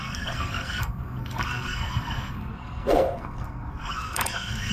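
A fishing reel being cranked as a hooked fish is reeled in to the bank, with one sharp thump about three seconds in.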